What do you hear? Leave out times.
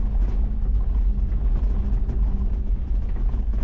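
Toyota Land Cruiser 70's 1HZ inline-six diesel running as it is driven over a dirt forest road, with frequent short knocks and rattles from the body over the rough surface.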